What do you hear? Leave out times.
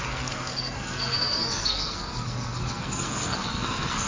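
Street ambience: passing traffic swelling and fading.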